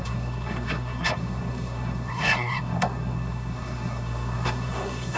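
Diesel engine of a JCB 3DX backhoe loader running steadily under hydraulic load as it digs and swings its bucket, with a few short clunks. A bird gives a brief wavering call about two and a half seconds in.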